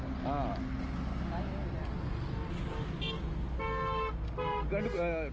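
A truck passing close with a steady low engine rumble, and a vehicle horn sounding one steady tone for about a second after the midpoint, then a shorter toot. Short rising-and-falling voice calls come near the start and again near the end.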